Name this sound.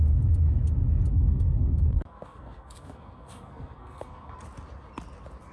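car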